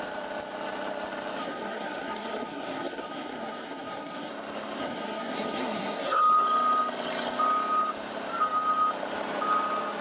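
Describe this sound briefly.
Diesel engines of heavy earthmoving machines running steadily.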